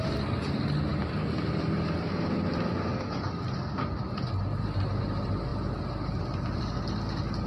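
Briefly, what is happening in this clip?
Steady road noise and engine hum of a car driving along a street, heard from the moving car.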